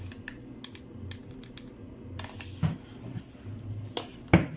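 Light scattered clicks and rustling from hands handling and rolling fabric, with one sharper knock about four and a half seconds in.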